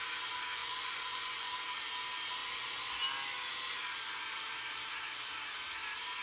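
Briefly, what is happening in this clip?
Angle grinder with a worn-out flap disc sanding old rough-sawn wood, its motor whining steadily over the rasp of the abrasive, which scorches and darkens the surface.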